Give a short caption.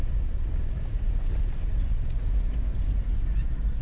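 Steady low rumble of road and tyre noise inside the cabin of a moving car on the highway.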